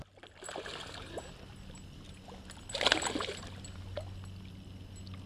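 A hooked bass splashing and thrashing at the water's surface beside a kayak, loudest a little past halfway, with lighter splashes around it.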